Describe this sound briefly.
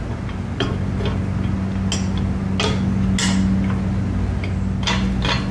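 Irregular clicks, taps and light clatter of a metal axle shaft and plastic gears being fitted into a painted steel Tonka toy-truck chassis.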